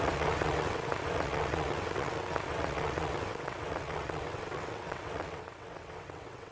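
Crackling surface noise, dense small clicks over a hiss like an old film soundtrack or worn record, with a faint steady hum underneath; it fades out gradually.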